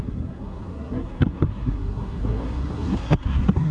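Four-wheel drive climbing a soft-sand track, heard through wind buffeting a bonnet-mounted camera: a low engine rumble with a few sharp knocks. Near the end the engine note comes up and rises as more throttle is given.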